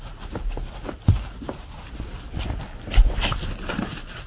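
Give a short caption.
Paint roller spreading thick liquid waterproofing membrane (Laticrete Hydro Ban XP) over a mortar shower floor: an irregular soft rubbing with small ticks as the roller is pushed back and forth.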